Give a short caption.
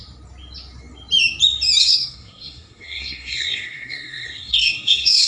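Oriental magpie-robin singing hard.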